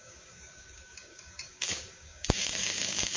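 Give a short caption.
Stick-welding arc from a MultiPro EG 200 ASC inverter welder burning a 2.6 mm LB-52U low-hydrogen electrode.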